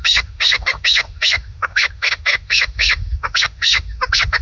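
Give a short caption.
Chukar partridge calling.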